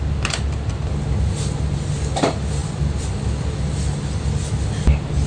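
A steady low hum with a few light clicks and knocks scattered through it.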